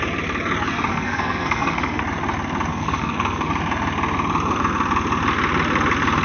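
Swaraj 744 FE tractor's three-cylinder diesel engine running steadily under load while its rotary tiller churns through flooded paddy mud. It grows a little louder toward the end.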